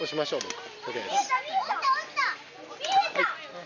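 Young children talking and calling out in high voices, overlapping chatter.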